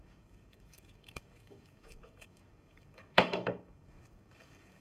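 Flower stems being handled on a worktable: faint scattered clicks and rustles, then one louder crisp snip about three seconds in as a stem is cut.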